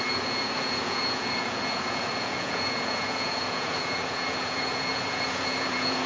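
Steady room tone: an even hiss with a faint constant low hum and a thin, high, unchanging whine.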